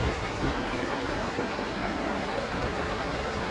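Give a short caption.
Fast-flowing river rapids rushing steadily over rocks.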